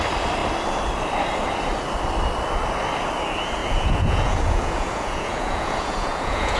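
XK X300 quadcopter's motors and propellers whining in flight, the high pitch wavering and shifting as it flies. A brief low rumble comes a little past halfway.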